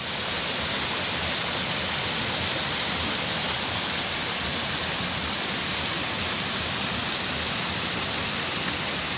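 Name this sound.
water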